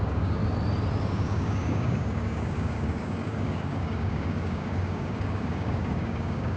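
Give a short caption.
Heavy diesel construction machinery running steadily: a deep engine hum with a thin high whine that rises and falls.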